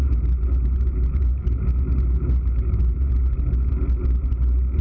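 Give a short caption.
Heavy wind rumble on a GoPro Hero3's microphone, with tyre noise and small rattling knocks, as a mountain bike rides fast over a dirt track.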